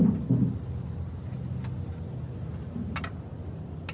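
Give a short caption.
Spanner and metal tools clinking and knocking against a Mercedes truck's engine and gearbox.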